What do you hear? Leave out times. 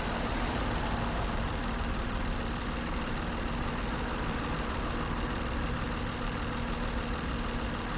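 A car engine idling steadily, heard close up with the bonnet open.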